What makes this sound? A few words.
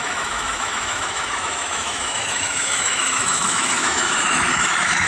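model train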